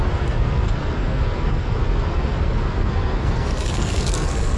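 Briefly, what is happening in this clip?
Wind buffeting the microphone in a steady low rumble.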